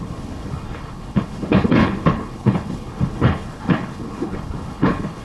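Irregular knocks and rattles of a wire dog crate and its floor tray as a German Shepherd puppy turns and paws at its bedding inside, the loudest knock a bit over one and a half seconds in. No howling.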